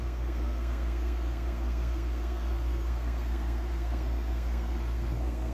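Steady room background noise: a constant low hum under an even hiss, with no distinct events.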